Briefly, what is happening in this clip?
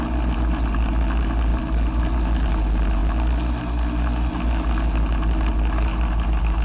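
Quadcopter's electric motors and propellers humming steadily, heard from a camera mounted on the drone, with wind rumbling on the microphone.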